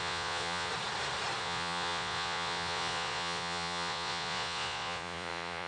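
Tohoku Shinkansen bullet train, an E2-series set coupled to an E3, passing at high speed: a steady rushing noise that drops away about five seconds in as the last car goes by.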